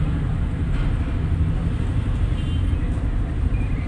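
Street traffic noise: a steady low rumble of vehicle engines, with a few faint high tones near the end.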